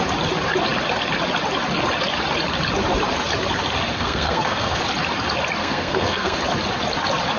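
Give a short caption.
Shallow creek trickling steadily and faintly, with small scattered splashes.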